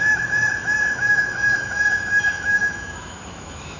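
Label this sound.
animal call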